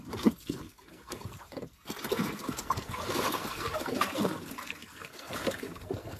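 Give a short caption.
Seawater sloshing and trickling against a small wooden boat.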